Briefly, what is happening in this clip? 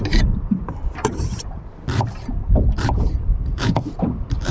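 Kitchen knife chopping on a wooden chopping board, a quick uneven run of knocks as fish fillet is diced and a red onion sliced, over a low steady rumble.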